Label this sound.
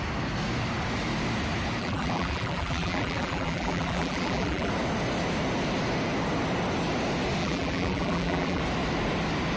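subway train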